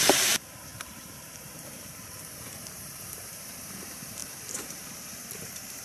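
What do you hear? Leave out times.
Onion and carrot frying in a pan on a portable gas stove: a steady, loud sizzle, with light taps of a knife cutting tomatoes on a wooden board.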